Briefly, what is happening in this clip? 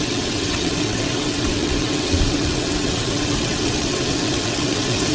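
Homemade potato fries frying in a pot of hot oil: a steady sizzling hiss, with a steady low hum underneath.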